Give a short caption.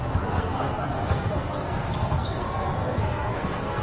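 Voices of players and spectators chattering in a large gym hall, with basketballs bouncing on the court throughout as short sharp knocks.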